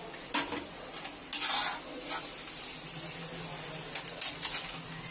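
Thinly sliced onions sizzling as they fry in hot oil in a kadai, with a spoon stirring them and scraping and knocking against the pan a few times.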